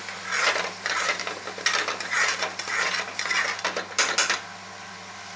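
Metal utensil scraping and clattering in a frying pan as a curry is stirred and tossed, ending with a couple of sharp metallic clinks, over a steady low hum.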